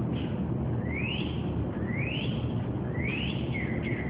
bird singing and chirping verious car alarm sounding songs in brooklyn - with occasional street noises such as sirens